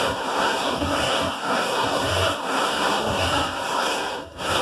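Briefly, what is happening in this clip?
Briggs & Stratton 5 HP flathead engine's finned cylinder block being rubbed in circles on sandpaper stuck to a flat board.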